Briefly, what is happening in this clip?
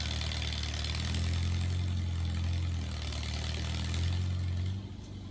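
1949 Farmall Cub tractor's small four-cylinder gasoline engine running while the tractor works a front plow blade through manure, its note rising and falling with the load.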